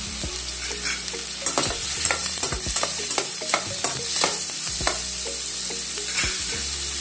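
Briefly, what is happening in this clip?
Chopped onions frying in oil in a stainless steel kadai, sizzling steadily.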